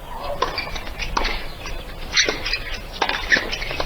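Tennis ball struck by rackets in a doubles rally: a serve and then four sharp hits, each about a second apart.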